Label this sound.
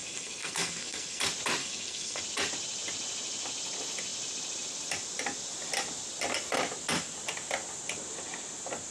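screwdriver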